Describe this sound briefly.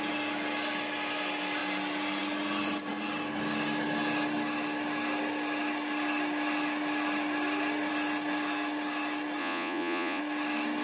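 Brake lathe running with a steady motor hum while its cutting bit scrapes metal from a spinning brake drum.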